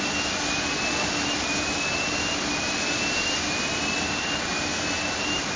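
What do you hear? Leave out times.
Steady jet-aircraft noise on an airport apron: a constant hum and rush.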